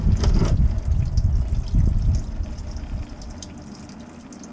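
Hot engine oil pouring from a Ford F-150 EcoBoost's oil-pan drain hole and splashing into a plastic drain pan, loud for about the first three seconds and then easing off.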